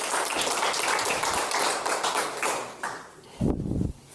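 Audience applauding for about three seconds, then dying away. Near the end comes a short, loud, low thump.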